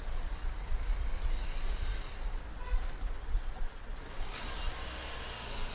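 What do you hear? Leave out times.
Steady low outdoor rumble of city ambience.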